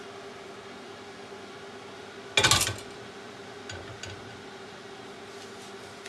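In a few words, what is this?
frying pan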